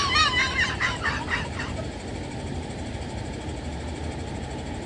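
Steady low rumble of truck engines and road traffic. For the first two seconds a person's high-pitched wavering voice sounds over it.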